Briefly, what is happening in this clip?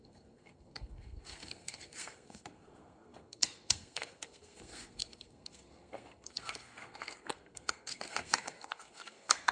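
Gloved hands handling and fitting the plastic parts of an electric pencil sharpener's gear mechanism: scattered light clicks and rustling.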